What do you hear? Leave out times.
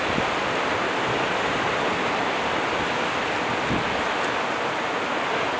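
Steady rushing outdoor background noise.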